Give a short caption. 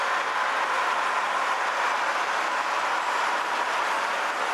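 Freight train of covered hopper wagons rolling past, a steady loud noise of wheels on rail.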